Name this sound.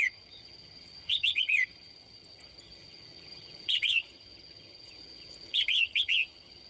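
bulbul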